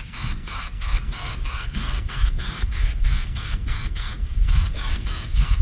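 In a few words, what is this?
spray can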